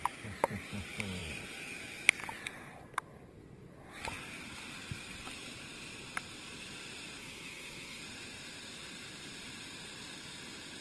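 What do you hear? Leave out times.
Stream water heard through an underwater camera.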